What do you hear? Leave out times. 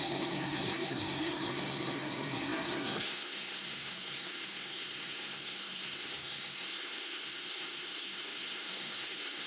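CNC router spindle running steadily while a 20-degree V-bit engraving cutter cuts lettering into a composite plate.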